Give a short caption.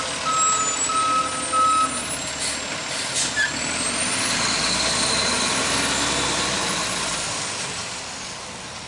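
Garbage truck backing up.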